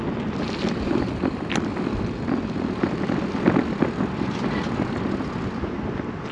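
Wind rumbling on the microphone, with a few faint irregular clicks.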